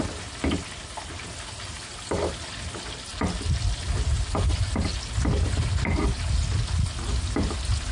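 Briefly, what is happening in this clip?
Salsa being made: irregular sharp knocks and taps of kitchen utensils over a faint steady sizzle of frying.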